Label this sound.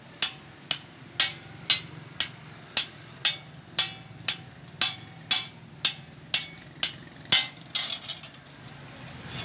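hammer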